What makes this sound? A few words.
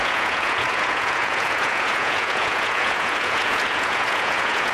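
applause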